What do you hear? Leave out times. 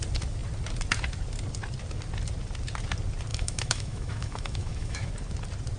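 Fireplace fire crackling: irregular pops and snaps over a low, steady rumble.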